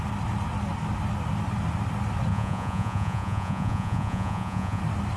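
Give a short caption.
New Holland TC5070 combine harvester running steadily while cutting standing wheat, a low, even machine drone.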